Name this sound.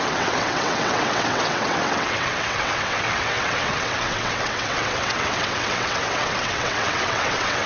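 artificial rain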